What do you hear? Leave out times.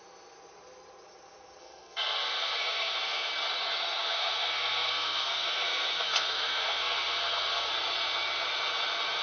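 Diesel railcar running along the track, heard from inside the driver's cab.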